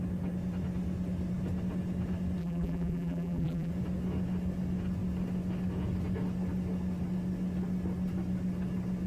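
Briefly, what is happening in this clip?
Cabin noise of an Embraer ERJ-145 taxiing, heard from a seat over the wing: its rear-mounted Rolls-Royce AE 3007 turbofans running at taxi power with a steady low hum over a rumble.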